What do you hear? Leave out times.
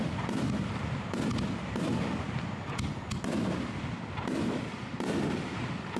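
Aerial firework shells bursting in rapid, overlapping bangs, with a rumbling echo rolling back from the surrounding mountains.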